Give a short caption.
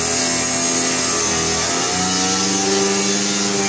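Angle grinder with a cutting disc running continuously as it cuts along the shelf edge.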